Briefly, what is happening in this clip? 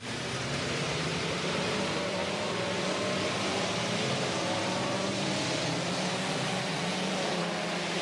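A pack of compact stock cars racing on a dirt oval track, several engines revving up and easing off together.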